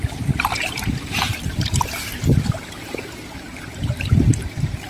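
Shallow stream water trickling and splashing as a hand lifts a quartz pebble out of it, with a few dull low thumps.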